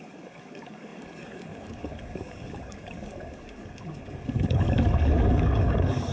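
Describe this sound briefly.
Underwater sound of a scuba diver breathing through a regulator.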